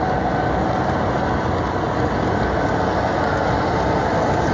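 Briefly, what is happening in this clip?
Model trains running on a layout: a steady rolling rumble of locomotives and cars on the track.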